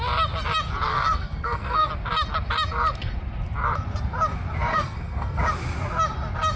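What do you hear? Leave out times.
Canada geese honking.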